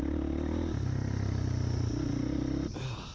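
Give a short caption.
Crossfire 250 dirt bike's single-cylinder four-stroke engine running under way, its pitch rising and falling with throttle and gear changes.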